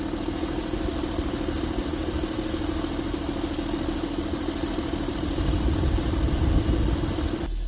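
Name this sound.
armoured vehicle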